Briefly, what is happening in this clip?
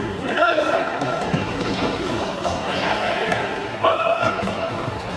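Futsal game in a large echoing hall: players shouting to each other and the ball being kicked and bouncing on the hard wooden court. One short, high whistle blast sounds late on.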